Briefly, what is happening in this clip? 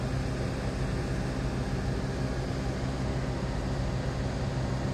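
Diesel engine of a standing train running at idle with a steady low hum.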